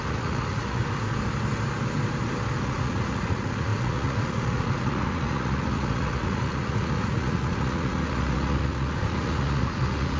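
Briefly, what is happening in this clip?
International 4300 truck's diesel engine running steadily while the knuckleboom grapple loader's hydraulics are worked.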